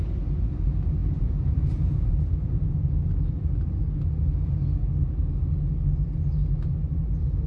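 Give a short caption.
Steady low rumble of a car driving.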